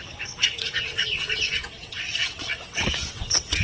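Ducks quacking repeatedly, with a couple of low thumps near the end.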